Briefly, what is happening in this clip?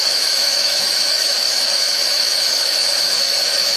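A steady hiss with a high, even tone running through it.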